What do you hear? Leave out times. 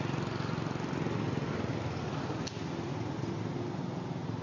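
Engine noise of passing motor vehicles.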